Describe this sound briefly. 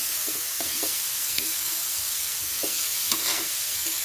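Chopped banana blossom, garlic, onion and pork sizzling as they are sautéed in oil in a metal wok. A metal spatula scrapes and clinks against the pan in irregular strokes as the mixture is stirred.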